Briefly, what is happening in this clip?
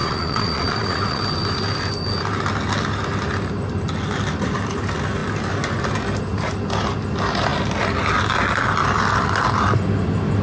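Hand-cranked manual coffee grinder grinding coffee beans: a steady mechanical scraping and rattling.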